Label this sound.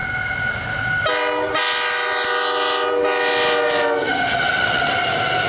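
freight train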